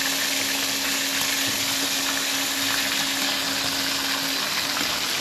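Water boiling hard around shrimp in a stainless saucepan: a steady bubbling hiss, with a low hum under it that stops near the end.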